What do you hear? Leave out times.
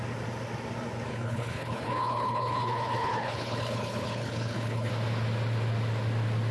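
Outboard motor of a deck boat running at speed, a steady drone that grows louder as the boat passes close.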